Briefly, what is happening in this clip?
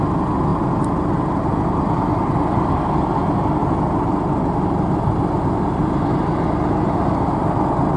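Claas Lexion 560 combine harvester at work harvesting peas: its engine and threshing machinery run steadily, an even, unbroken noise with no changes in pitch or level.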